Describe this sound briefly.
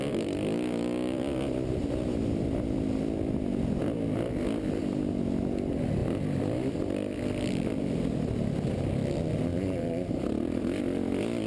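Motocross bike engine at race pace, its pitch climbing and dropping over and over with throttle and gear changes. The sound is muffled, with little above the low and middle range.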